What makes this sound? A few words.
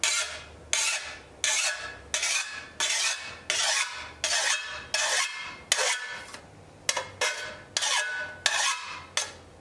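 hand file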